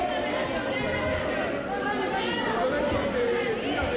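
Several people talking at once, their overlapping voices echoing in a large hall.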